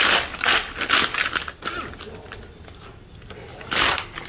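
Plastic zipper-seal storage bag crinkling as it is handled and its seal is pulled open: several sharp rustles in the first two seconds, then a pause and one more near the end.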